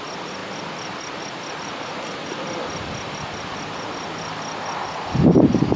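A steady high, pulsing chirp, about five pulses a second, typical of a cricket or other insect, over a soft outdoor hiss. About five seconds in, a loud, irregular low rumble breaks in and drowns it.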